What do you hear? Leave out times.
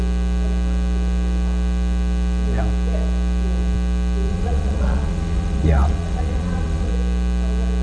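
Steady electrical mains hum, with a faint, distant woman's voice asking a question off-microphone underneath it.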